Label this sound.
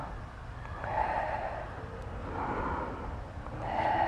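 breathing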